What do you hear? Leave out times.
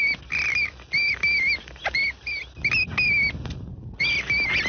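Bat squeaking.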